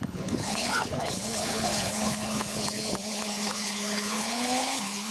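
Motocross dirt bike engines running out on the track, a steady drone whose pitch climbs a little and then drops past four and a half seconds in, with people's voices over it.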